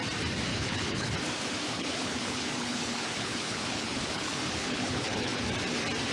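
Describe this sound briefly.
Steady hiss of heavy rain.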